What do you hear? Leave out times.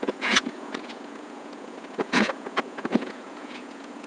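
Scattered light clicks and knocks of tools and fasteners being handled on an RV rooftop air conditioner's metal housing.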